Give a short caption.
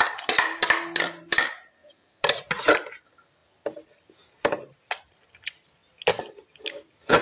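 Metal spoon scraping and clinking on a steel plate while scooping up fried rice.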